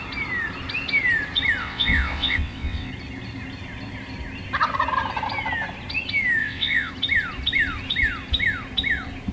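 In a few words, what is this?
turkey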